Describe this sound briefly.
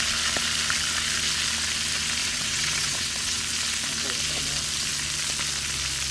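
Tokay gecko pieces deep-frying in hot oil in a metal wok.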